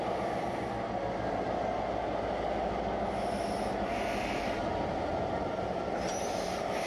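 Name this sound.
locomotive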